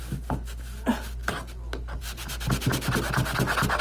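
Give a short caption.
A flat Cricut tool scraping stuck transfer tape off a strong-grip cutting mat: a few separate scrapes.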